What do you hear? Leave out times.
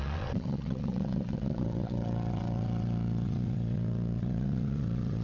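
Quad bike (ATV) engine running steadily.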